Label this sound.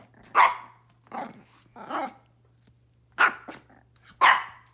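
dog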